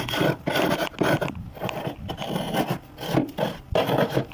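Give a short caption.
A big metal spoon scraping flaky frost off the inside walls of a freezer, in a run of irregular strokes.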